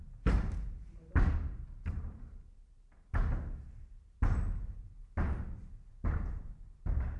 training on stilts in theatrical stage